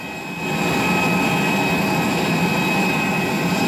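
Steady jet whine and rumble from a parked AirAsia jet airliner at the stand, its auxiliary power unit running while passengers board. It grows louder about half a second in.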